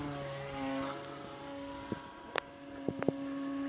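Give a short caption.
Radio-controlled model aerobatic plane's motor and propeller droning in flight at a distance.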